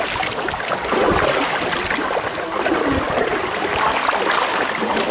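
Water lapping and splashing against the hull of a small boat moving along a river, an even wash of noise with small irregular ticks. Faint distant voices come through now and then.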